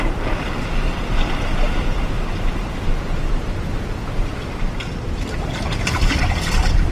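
Seawater washing and trickling among rocks in a steady hiss, with a few short clicks about five and a half to six and a half seconds in.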